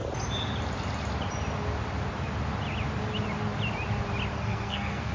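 Steady outdoor ambience beside a small stream, an even hiss, with a small bird chirping a quick run of short notes about halfway through.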